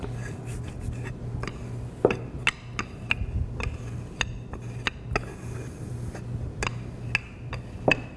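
Rolling pin working pastry dough on a wooden cutting board: a soft rubbing with about a dozen sharp, unevenly spaced light knocks and clicks.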